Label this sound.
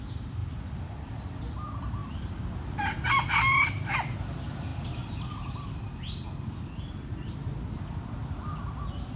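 rooster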